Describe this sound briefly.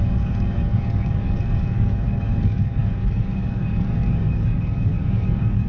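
Fokker 100 cabin noise during the climb just after take-off: a steady, loud rumble from the rear-mounted Rolls-Royce Tay turbofans, with steady engine whine tones on top.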